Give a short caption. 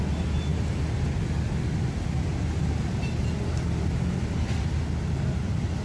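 Steady hum of motor traffic on a busy city road, an even low rumble with no single vehicle standing out.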